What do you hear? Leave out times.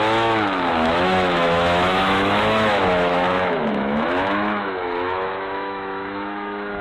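A Funtana Pro RC aerobatic plane's motor and propeller run with a pitch that keeps rising and falling as the throttle changes and the plane passes.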